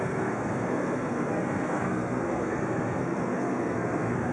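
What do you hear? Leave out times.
Many motorcycle engines running in a steady, dense noise as a long column of motorcycles rides past inside a road tunnel.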